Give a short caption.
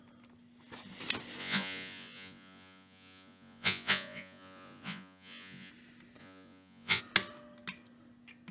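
Click-type torque wrench breaking over as each clutch spring bolt reaches its set torque of about 10 N·m.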